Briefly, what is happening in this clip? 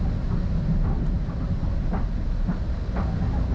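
Northstar commuter train running along the track.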